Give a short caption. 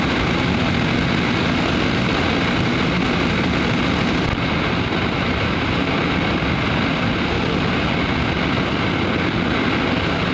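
Daelim Daystar 125cc motorcycle cruising steadily at road speed: a steady engine drone mixed with loud wind rush and road noise on the camera microphone.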